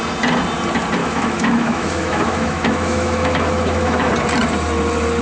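Komatsu PC210 crawler excavator working, its diesel engine running steadily under a steady hydraulic whine, with several sharp clanks and knocks from the bucket and linkage as it digs into a pile of soil.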